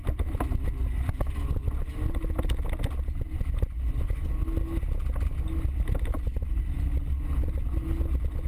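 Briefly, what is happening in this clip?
Small car's engine heard from inside the cabin while racing on a dirt course, its pitch rising and falling as the driver works the throttle, over a heavy low rumble from the rough ground, with frequent knocks from the car bouncing.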